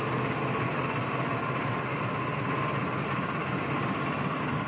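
GE GEU-40 diesel-electric locomotive idling while standing: a steady engine drone with a steady high whine over it.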